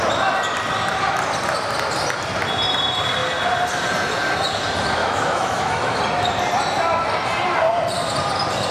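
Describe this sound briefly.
Live game sound in a large gym: a basketball bouncing on the hardwood court amid players and spectators talking.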